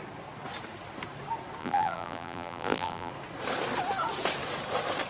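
Outdoor ambience: a steady high-pitched insect drone, with a few faint short chirps and scattered rustles.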